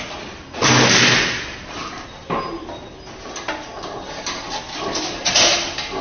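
Sheet metal and a circle cutting machine clanking: a loud metallic rattle about half a second in, lighter knocks after it, and a sharp clank near the end.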